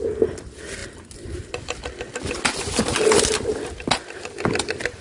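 Gel blaster shots: a few sharp cracks, the loudest about two and three and a half seconds in, over rustling from movement through brush.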